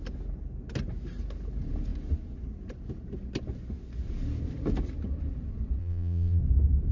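A car driving, heard from inside the cabin: a steady low rumble of engine and road, with occasional knocks and rattles, growing louder near the end.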